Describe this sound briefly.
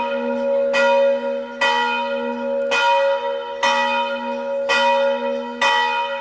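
A single church bell swinging and tolling steadily.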